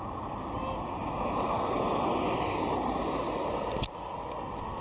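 Rushing noise of a vehicle passing close by, swelling to a peak and then cut off by a sharp click about four seconds in, with wind on the microphone.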